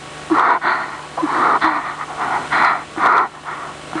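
A person sobbing in breathy, broken gasps, about two a second, each gasp catching briefly on the voice.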